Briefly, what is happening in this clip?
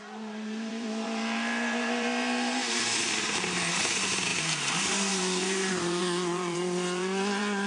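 Small rally cars' engines revving hard through the gears as they drive past at stage speed. The pitch climbs and drops repeatedly.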